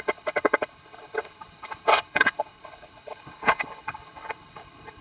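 Plywood box and wooden parts handled on a tabletop: a quick run of small clicks and rattles, a couple of scrapes, then one sharp knock of wood set down about three and a half seconds in.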